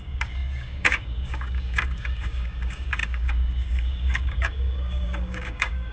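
Irregular light metallic clicks and clinks of a screwdriver and a nut knocking against a photocopier's metal frame as the nut is fitted, over a steady low hum.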